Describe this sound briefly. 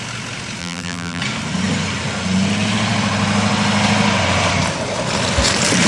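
Pickup truck driving on a dirt track.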